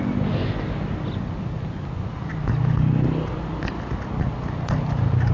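A low engine hum, as of passing traffic, growing stronger twice, with a few sharp clicks about two and a half and four and a half seconds in.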